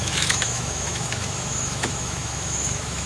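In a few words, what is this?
fish trap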